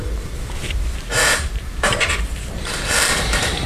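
Three short, soft brushing strokes of a paintbrush on watercolor paper, about one and a half seconds in, then at two seconds and three seconds, over a faint low hum.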